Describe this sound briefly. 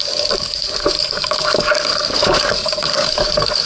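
Muffled underwater water noise picked up through an action camera's waterproof housing.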